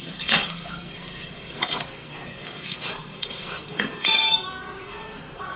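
Metal hand tools clinking against the parts of an opened motorcycle engine during a cam chain replacement: a few separate sharp clinks, the loudest about four seconds in with a brief ring.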